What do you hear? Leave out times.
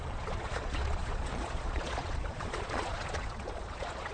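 Aquarium water bubbling and trickling steadily, with irregular small pops of rising air bubbles.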